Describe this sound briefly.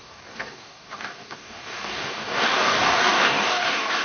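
Insects, crickets or cicadas, chirring steadily and high-pitched.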